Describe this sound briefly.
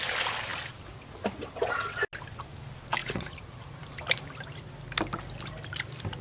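Hands washing raw meat in an aluminium basin of water: water splashing and trickling, with small clicks and knocks as the meat is handled.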